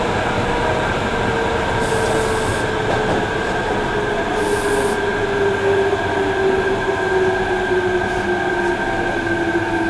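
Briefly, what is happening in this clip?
Onboard running sound of an Osaka Municipal Subway 66 series train with Mitsubishi IGBT-VVVF control: wheel and motor noise.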